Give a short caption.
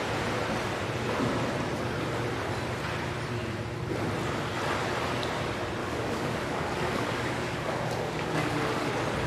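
Pool water splashing and churning as a swimmer does freestyle strokes, over a faint steady low hum.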